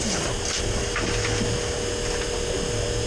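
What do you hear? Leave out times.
Low steady electrical hum with a few faint clicks and rustles of hands at work.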